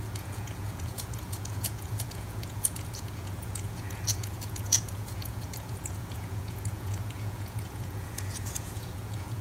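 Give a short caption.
A cat licking purée treat from a squeeze tube: many faint, quick wet clicks of its tongue, irregular in pace, over a steady low hum.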